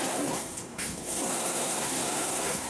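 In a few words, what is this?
pressure washer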